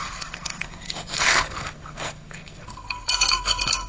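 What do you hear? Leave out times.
A West Highland terrier licking and chewing at an emptied ceramic plate right beside a small microphone, making close, crackly mouth sounds.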